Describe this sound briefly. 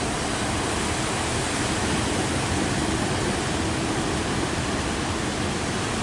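Rough surf: waves breaking and churning in a steady, unbroken rush of water.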